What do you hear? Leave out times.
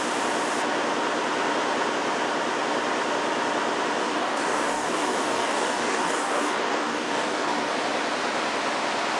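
Weaving looms in a mill running at full speed: a loud, steady, dense mechanical din with a faint constant hum.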